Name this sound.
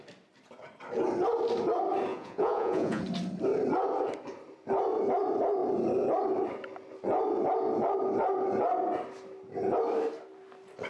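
dog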